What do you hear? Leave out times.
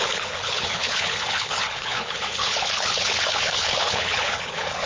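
Water sloshing and splashing steadily as several dogs swim and paddle through a pond.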